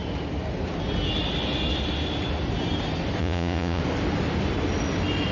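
Steady road traffic noise of a busy city street.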